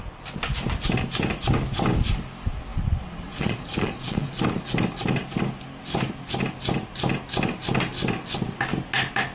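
Chef's knife dicing carrot on a wooden chopping board: a steady run of quick knocks, about four a second, louder and sharper near the end.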